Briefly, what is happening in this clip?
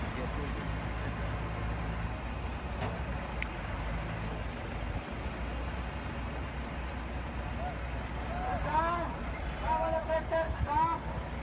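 Backhoe loader's diesel engine running steadily as the machine works and drives over loose soil with its front bucket.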